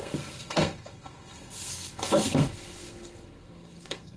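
Knocks and clatter of a steel ruler being handled and laid down on a paper trimmer's bed: one knock about a second in, then a louder double knock a little past halfway.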